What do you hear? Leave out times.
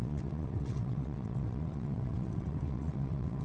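Steady low rumble of cabin noise inside an Airbus A340-300 airliner on approach to landing, the sound of its engines and the airflow over the extended flaps heard through the fuselage.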